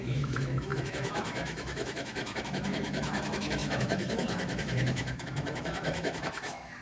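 A pen scratching on a small square of paper in rapid short strokes as a drawing is coloured in.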